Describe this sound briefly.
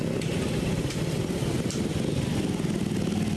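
Small motorcycle engine running steadily at low speed, a constant low hum.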